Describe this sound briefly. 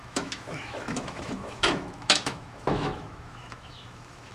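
Steel diamond-plate floor panel being lowered and worked back into its opening: scattered metal knocks and clatters, with boots shifting on the metal floor.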